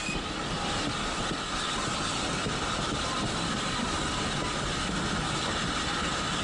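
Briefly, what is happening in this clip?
Heritage steam train running.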